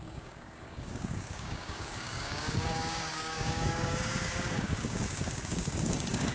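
Engine of a radio-controlled Seagull Sparrowhawk model plane running as it lands and rolls out on grass. A steady engine tone with a low rumble grows louder about halfway through as the plane comes closer.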